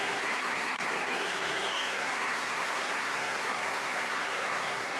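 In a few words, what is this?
audience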